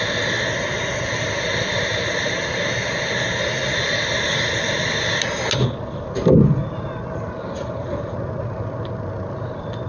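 Butane torch lighter's jet flame hissing steadily as it lights a cigar, cut off with a click about five and a half seconds in. Less than a second later comes a louder thump, which fits the lighter being set down on the table.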